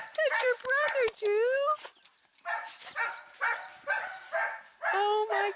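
Dog barking in a run of short barks, about two a second, in the second half, with pitched, rising calls and a short pause before them.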